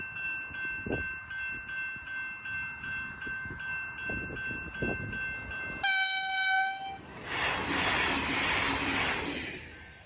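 Level crossing warning bells ringing in rapid, steady strokes while the crossing is closed. About five and a half seconds in, a train sounds one horn blast lasting about a second. A loud rush of noise from the train follows for about two seconds.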